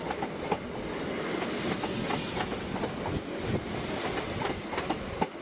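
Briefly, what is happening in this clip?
Class 319 electric multiple unit passing along the platform without stopping: a steady rumble of wheels on rail with a quick run of clicks over the rail joints.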